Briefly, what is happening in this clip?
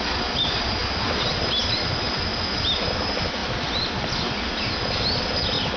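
Outdoor ambience of insects keeping up a steady high trill, with many short high chirps scattered through it, over a steady hiss.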